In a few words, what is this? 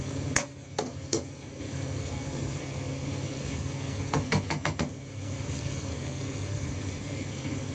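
frying pan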